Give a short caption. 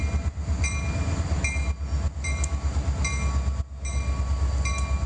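Two EMD diesel locomotives, a Norfolk Southern SD45-2 with a 20-cylinder engine and a CSX SD40-2 with a 16-cylinder engine, pulling a freight train past at close range with a heavy, steady engine rumble.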